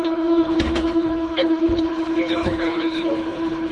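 A steady, even-pitched machine hum, with background voices and a few low knocks.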